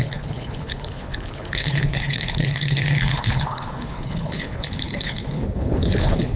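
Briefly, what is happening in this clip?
Street sound of riding a bicycle through city traffic: wind buffeting the microphone in gusts, over short rattles and clicks from the bike.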